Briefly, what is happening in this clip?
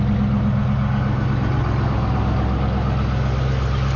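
1972 Chevrolet C10 pickup driving, its engine running steadily under road and wind noise.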